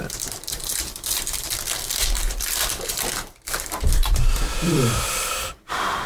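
A foil trading-card pack wrapper torn open and crinkled by hand, with a quick run of crackles through the first three seconds or so.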